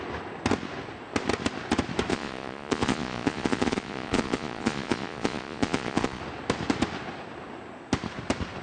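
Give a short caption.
Aerial fireworks display.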